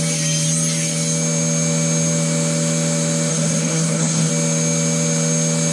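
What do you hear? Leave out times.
Wood screws being driven by hand with a screwdriver into oak to fasten metal brackets, a rubbing, grinding sound of screw turning in wood.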